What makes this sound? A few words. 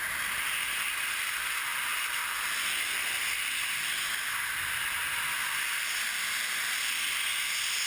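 wind noise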